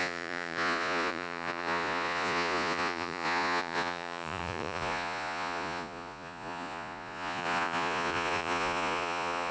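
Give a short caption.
Small waves breaking and washing up a sandy beach.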